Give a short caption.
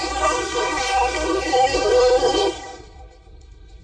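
Locomotive air horn sounding the grade-crossing signal: two long blasts, a short one.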